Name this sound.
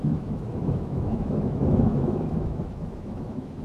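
rumble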